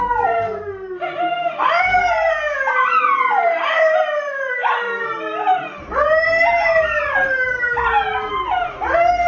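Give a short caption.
A yellow Labrador and a brown poodle howling along with a man who howls at them.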